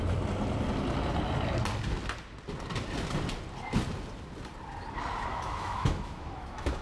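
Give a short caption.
Staged stunt crash of SUVs.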